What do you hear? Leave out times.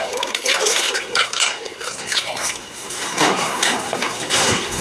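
Coconut water pouring and splashing into a metal basin half full of water as fresh coconuts are split open over it.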